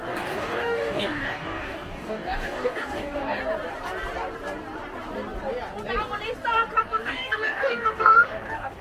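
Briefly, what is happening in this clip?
Crowd chatter: many people talking at once.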